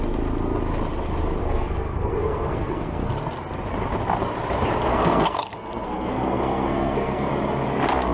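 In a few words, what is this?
snowblower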